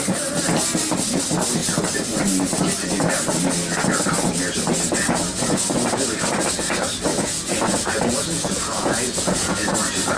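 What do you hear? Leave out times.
Micro hexapod robot walking on a plywood board: its cheap Hextronik hobby servos buzz and whir as the six legs move, and its feet tap and scrape on the wood in a dense, unbroken patter of clicks.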